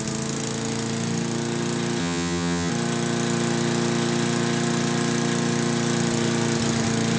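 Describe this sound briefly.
Tecumseh small engine of a Troy-Bilt wood chipper running steadily, staying lit after its carburetor was cleaned.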